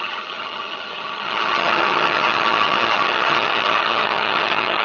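Milling machine running, its spindle turning a boring bar that is not yet cutting. A steady machine noise that dips slightly and comes back up about one and a half seconds in.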